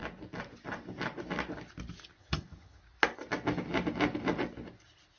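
Hands working a ball of craft clay on a tabletop, pushing a marker down through its centre to make a donut hole: soft rubbing and handling noises with scattered taps and knocks on the table, the sharpest a little under two and a half seconds in, again about half a second later, and near the end.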